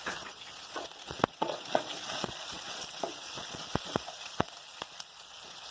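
Chopped carrot, green beans and onion sizzling in oil in a steel kadai, stirred with a wooden spatula that knocks against the pan in scattered sharp clicks.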